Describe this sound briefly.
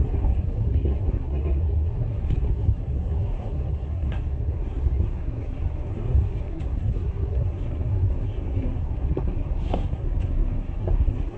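Passenger train running at speed, heard from inside the carriage: a steady low rumble of wheels on rails, with a few brief high clicks over it.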